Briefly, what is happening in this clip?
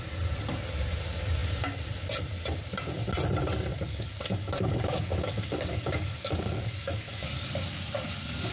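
Food sizzling as it fries in an aluminium pot.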